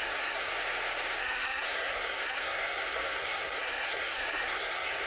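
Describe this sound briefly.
Steady hiss of static on the aircraft's radio and intercom audio, unbroken and even. It is the radio hissing fault that the crew suspected came from a headset jack.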